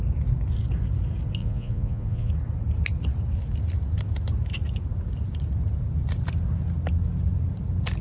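Irregular small sharp clicks and scrapes of hands working at something fastened around the wrist, two clicks standing out louder, about two and a half seconds in and near the end, over a low steady rumble.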